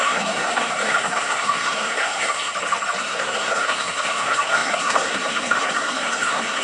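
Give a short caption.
Tropical rainforest insect chorus: several steady, pulsing buzzes layered at different pitches.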